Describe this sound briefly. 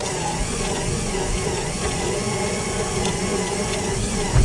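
A 3,500 lb electric winch running under load, reeling in its cable as it drags a large log across a wooden trailer deck.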